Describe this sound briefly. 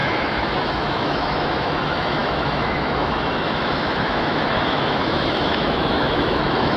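Jet engines of an Airbus A330-200 during touchdown and landing rollout: a steady rushing noise with a hiss on top, holding level throughout.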